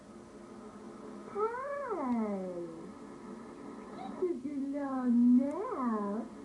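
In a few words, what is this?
voice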